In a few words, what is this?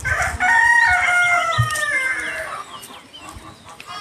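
rooster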